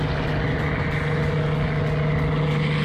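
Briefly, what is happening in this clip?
River express boat's engine running steadily at cruising speed: a loud, even drone with a strong low hum, over the rush of the churning wake.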